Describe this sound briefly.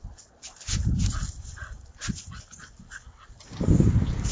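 A dog moving and sniffing through dry grass and brush, with crackling and rustling of dry stalks. Several low rumbling swells of wind or handling on the microphone come in between.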